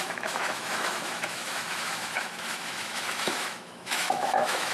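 Thin plastic carrier bags crinkling and rustling as they are handled, with a short break a little before the end and a few louder crackles after it.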